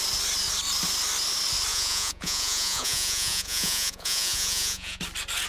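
Cordless drill boring pocket holes through a pocket-hole jig into the end of a 2x4, the motor running steadily with a high whine and stopping briefly three times.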